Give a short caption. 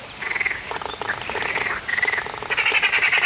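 Outdoor chorus of calling animals.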